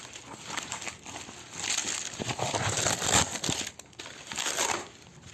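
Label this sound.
plastic wrap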